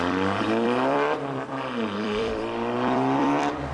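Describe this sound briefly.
Audi S1's 2-litre turbocharged four-cylinder engine running through its exhaust. It idles steadily.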